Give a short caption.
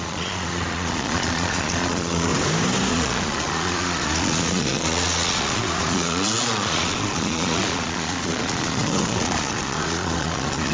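Off-road vehicle engine under way, revving up and down again and again.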